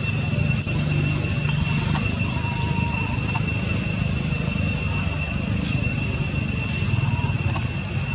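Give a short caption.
Insects buzzing steadily in one high pitch, over a low rumble.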